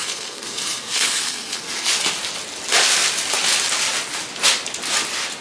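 Rustling and crackling of cardboard and plastic packaging being handled, with two louder rustles about three and four and a half seconds in.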